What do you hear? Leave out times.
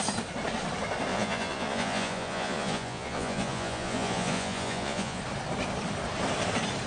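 Intermodal container freight train rolling steadily past at speed, its wheels clicking sharply over rail joints over a continuous rumble of cars and trucks.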